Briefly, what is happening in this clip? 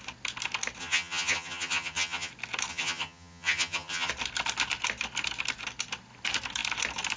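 Fast touch-typing, about 60 words a minute, on a 1992 Chicony 5191 keyboard with vintage Cherry MX Blue clicky switches and thin ABS keycaps: a dense, continuous clatter of sharp keystroke clicks, broken by a few short pauses.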